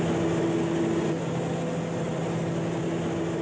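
Turboprop engine and propeller of an A-29 Super Tucano in flight, heard from inside the cockpit: a steady low drone with a couple of held tones over rushing air noise.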